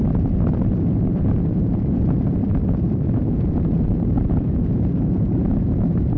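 Boeing 737's CFM56 turbofan engines at takeoff thrust and the runway rumble, heard from inside the cabin during the takeoff roll: a loud, steady, deep noise.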